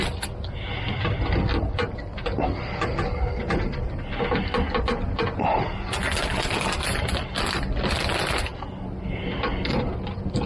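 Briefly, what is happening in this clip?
A plastic Ziploc freezer bag crinkling and rustling in irregular bursts while pieces of smoked salmon are lifted off a wire smoker grate and dropped in, with light clicks and rattles from the grate.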